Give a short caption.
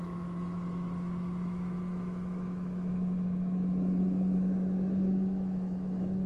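Yamaha 50 hp four-stroke outboard motor running low.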